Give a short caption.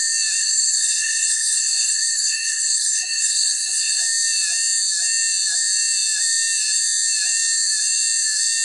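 High-speed cutter on a rose engine lathe's belt-driven cutting frame, spinning with a steady high-pitched whine as it cuts a ribbed pattern into a small wooden spindle.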